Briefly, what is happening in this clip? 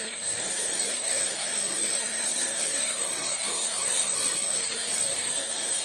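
Small RC model jet turbine running on a test stand: a loud, steady rushing roar with a high, level whine.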